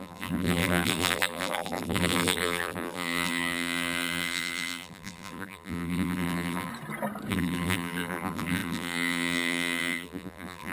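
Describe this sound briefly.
Scuba diver breathing underwater through a regulator.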